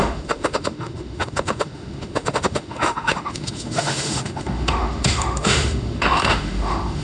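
Chef's knife chopping red onion on a plastic cutting board: quick, irregular runs of sharp knocks in the first half, then a few spaced single knocks.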